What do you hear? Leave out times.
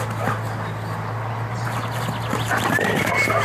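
Two dogs play-fighting on grass: scuffling and panting.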